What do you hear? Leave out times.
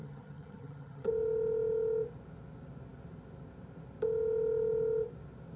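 Telephone ringback tone of an outgoing call.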